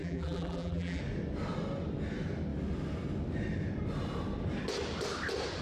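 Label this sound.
knocks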